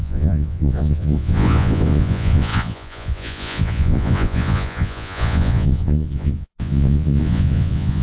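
Wind rumbling on the microphone outdoors, with rustling of clothing and movement in snow. The sound cuts out for a moment near the end.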